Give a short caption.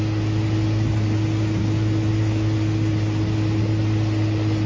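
Pontoon boat's motor running at a steady cruising speed, a constant hum.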